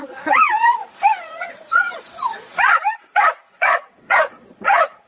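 A dog whining and yipping in wavering, rising and falling notes, then barking six times in a row, about two barks a second.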